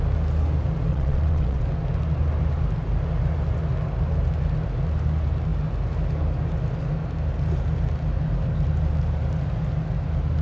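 The patrol ship Fuso (PLH21) passing close by, heard as a steady low engine drone with a hum that swells and eases slightly.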